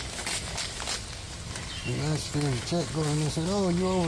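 A person's voice talking faintly, starting about two seconds in, after a few soft clicks.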